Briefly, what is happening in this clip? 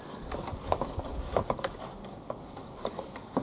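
Scattered light clicks and taps of a rigid plastic grass-collector frame being handled and turned over.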